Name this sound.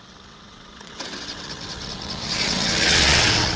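bus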